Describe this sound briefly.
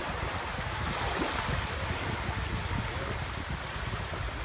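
Small sea waves breaking and washing up the shore.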